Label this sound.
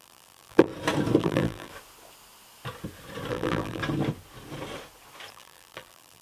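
shovel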